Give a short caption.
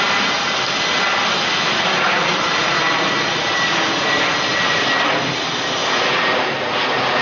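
Twin-engine jet airliner passing low overhead on approach to land. Its engines make a loud, steady roar with a high whine running through it.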